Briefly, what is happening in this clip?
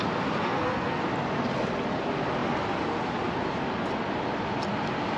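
Steady vehicle noise, an even rushing hum with no changes.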